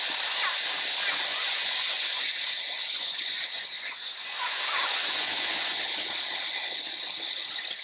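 Lathe taking a facing cut on a chuck back plate: the cutting tool shearing metal with a steady hiss, easing a little about midway and building again.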